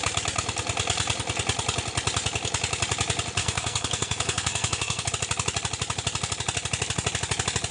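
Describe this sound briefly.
Old single-cylinder Peter diesel engine running steadily under load, driving a tubewell pump by belt, with a fast, even knocking beat.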